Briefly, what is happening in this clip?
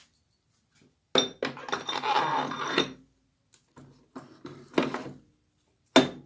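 Metal transmission parts clinking and clanking against the transmission case as they are fitted into a Fordomatic two-speed automatic by hand: a few light taps.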